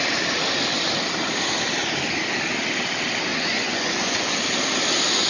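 Floodwater from a swollen river pouring over the full width of a waterfall and churning through the rapids below: a steady, dense rush of water, growing a little louder near the end.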